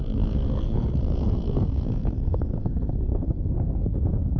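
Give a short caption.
Heavy wind rushing over the camera microphone on a Honda scooter riding at speed, over the scooter's engine and road drone; a loud, steady, low rumble.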